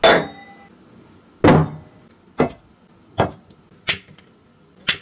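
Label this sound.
dishes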